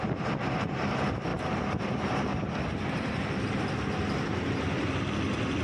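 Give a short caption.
Heavy tipper truck's diesel engine running steadily under way, with road and tyre noise, heard from inside the cab.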